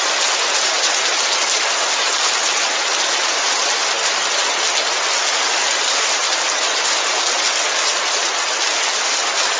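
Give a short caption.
Steady rain falling, an even, unbroken sound of many drops, weighted toward the high end with little low rumble.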